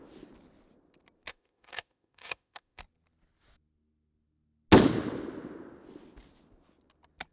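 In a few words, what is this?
rifle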